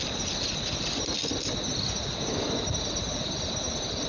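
Crickets chirring steadily at night, a continuous high-pitched trill.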